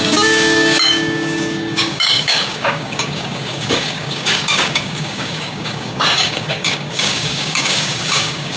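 Metal chopsticks and a metal spoon clicking and scraping against a glass salad bowl as salad is picked up, in irregular light clinks.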